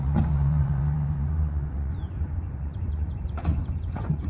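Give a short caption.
Cherry log rounds being stacked in a pickup truck's bed: irregular wooden knocks and thuds as the rounds are set down against each other and the metal bed, with a few heavier clunks.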